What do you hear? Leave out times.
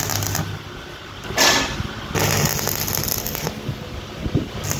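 Stick (arc) welding with a coated electrode on a steel bar grating.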